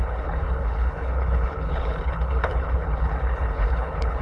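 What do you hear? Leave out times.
Steady low rumble of wind buffeting a handlebar-mounted camera's microphone, mixed with road noise from a road bike rolling along asphalt.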